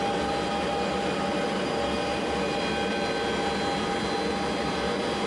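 Kellenberger 600U cylindrical grinder running steadily: an even mechanical hum with several steady whine tones from its wheel spindle and hydraulics. The hydraulic table is being cycled to work the air out of the hydraulic system.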